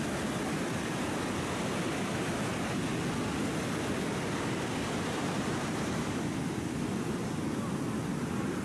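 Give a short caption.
Heavy surf breaking on a sandy beach, mixed with strong wind buffeting the microphone: a loud, unbroken rushing noise.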